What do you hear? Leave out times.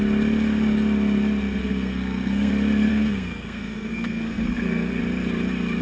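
Can-Am Renegade 500 ATV's single-cylinder engine running under throttle, its pitch rising and falling repeatedly as the rider speeds up and backs off.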